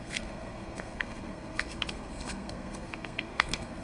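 A scatter of small, sharp clicks and ticks at irregular intervals over a faint steady hum.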